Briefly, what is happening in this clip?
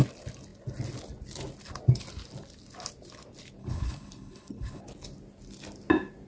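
Silicone spatula mashing and stirring boiled potatoes with herbs and spices in a glass bowl: soft, irregular squishing and scraping, with a few louder strokes.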